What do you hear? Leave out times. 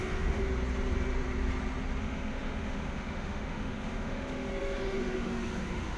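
City bus engine and drivetrain heard from inside the passenger cabin while the bus drives, a steady rumble with a whine that slowly shifts in pitch as it changes speed.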